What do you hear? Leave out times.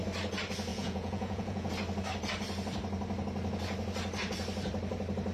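Hopper-fed packet-packing machine running while it packs golgappas.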